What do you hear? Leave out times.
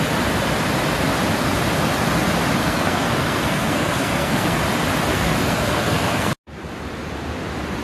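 Steady rush of water pouring down a stepped stone reservoir spillway.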